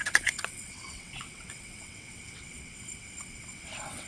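Steady high-pitched chirring of night insects such as crickets, with a few sharp clicks and rustles in the first second.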